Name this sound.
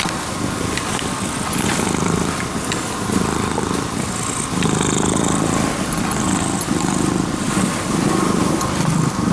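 cat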